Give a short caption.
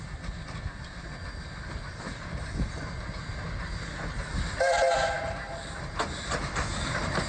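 Vulcan Iron Works 0-6-0 saddle-tank steam locomotive approaching and passing.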